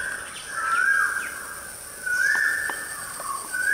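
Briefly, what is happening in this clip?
Several wild birds calling.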